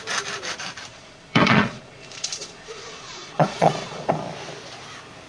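A serrated bread knife sawing through a lemon in a few quick scratchy strokes. About one and a half seconds in, a loud clatter as the knife is set down on the serving tray, followed by three lighter knocks.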